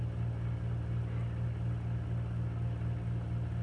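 Steady low electrical hum that runs without change, with nothing else standing out.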